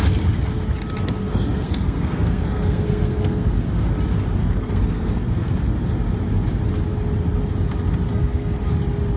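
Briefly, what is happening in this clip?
Airbus A320 cabin noise heard from a window seat over the wing: a steady rumble of engines and airflow with a faint steady engine whine.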